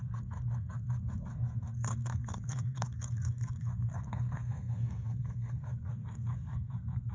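Holland lop rabbit chewing lettuce: a quick, steady run of small crunches, about five a second, a little louder around the middle.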